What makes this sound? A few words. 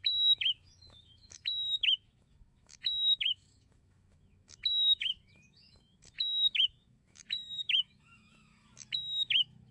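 tailorbird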